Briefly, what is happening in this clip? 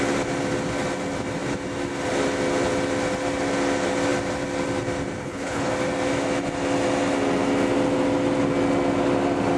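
A 125 hp hydraulic thruster system running steadily under power, giving a steady machine hum with several held tones whose pitch shifts slightly a couple of times, over the rush of churning prop wash.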